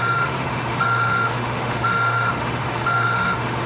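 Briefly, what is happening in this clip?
Heavy truck engine running.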